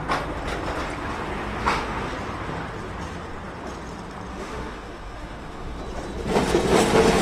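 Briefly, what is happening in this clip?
Melbourne street trams running on the rails, with the clatter of steel wheels over track joints and street traffic in the background.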